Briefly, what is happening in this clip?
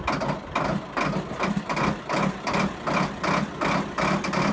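Caterpillar motor grader's diesel engine on a cold start.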